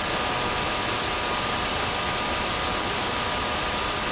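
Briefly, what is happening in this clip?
Steady hiss of background noise.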